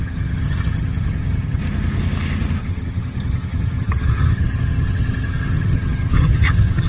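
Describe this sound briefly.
ATV engine running steadily.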